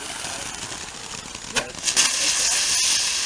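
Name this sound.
firework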